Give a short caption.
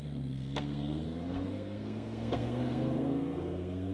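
Nissan GT-R R35 twin-turbo V6 engines accelerating hard away one after another, the engine note rising in pitch through the gears and dropping at each shift, with rapid crackles and pops from the exhaust.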